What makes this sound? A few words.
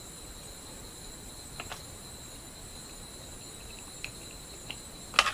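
tool handling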